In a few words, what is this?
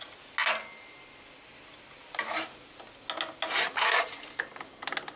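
metal parts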